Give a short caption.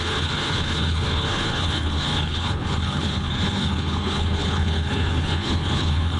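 Aston Martin V8 Vantage GT4 race car's V8 engine at racing speed, heard inside the cockpit, revving up through the gears under full throttle.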